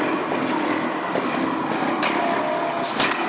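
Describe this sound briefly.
Trials motorcycle engine running close by as the bike climbs a flight of stairs.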